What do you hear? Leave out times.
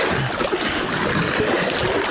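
Wind-driven waves splashing steadily at the water's edge, with wind rumbling on the microphone.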